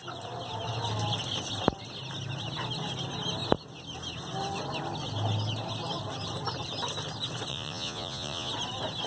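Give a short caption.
A crowd of bantam chicks peeping constantly, a dense stream of high, shrill cheeps with some lower chirps mixed in, over a low hum.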